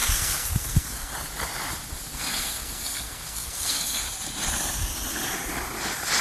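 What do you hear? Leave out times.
Wind buffeting the microphone.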